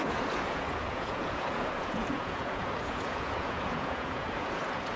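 Steady rush of a large river's flowing water.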